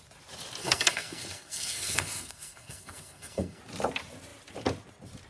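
Gear being rummaged through in a dock box: irregular rustles and light knocks as life jackets and line are shifted about.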